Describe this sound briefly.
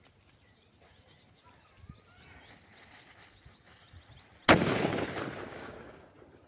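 A sutli bomb, a twine-wrapped Indian firecracker, its lit fuse fizzing faintly.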